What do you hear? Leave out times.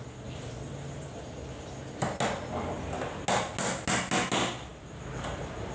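Hammer blows on small wooden slats laid on a board, in three quick runs.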